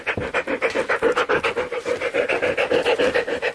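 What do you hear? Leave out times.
A border collie panting close to the microphone.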